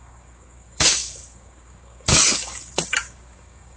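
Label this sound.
air pistol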